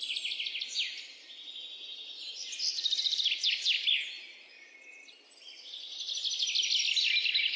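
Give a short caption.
Birds singing: phrases of rapid, high chirps and trills, with brief lulls between them.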